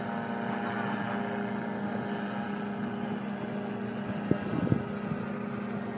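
Paramotor's small engine and propeller in flight, a steady drone. A couple of short knocks about four and a half seconds in.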